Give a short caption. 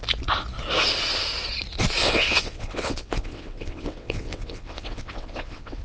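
A person biting and chewing spicy skewered food coated in chili flakes and sesame, with crunching bites and wet mouth clicks throughout.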